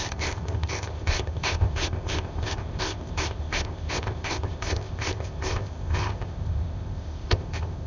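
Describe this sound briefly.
Ratchet wrench clicking in short quick runs as the power steering reservoir is bolted back in place.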